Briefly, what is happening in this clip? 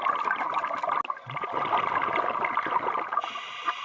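Scuba diver breathing underwater through a regulator.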